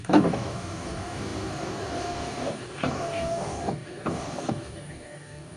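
BMW E46 electric window regulator motor running steadily with a faint whine as it drives the door glass. It stops with a click about two and a half seconds in, then runs again until about four and a half seconds in. This is a test of the cable regulator after its stripped drive gear was recut by hand, and it is now working.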